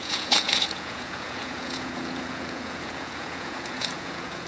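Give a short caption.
Small gasoline-doused wood campfire flaring up and crackling.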